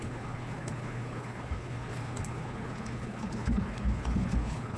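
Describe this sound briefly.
Typing on a computer keyboard.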